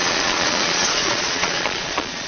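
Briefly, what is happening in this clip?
JNR EF65 electric locomotive passing close by while shunting.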